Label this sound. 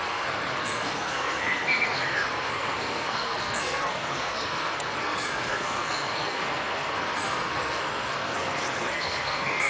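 river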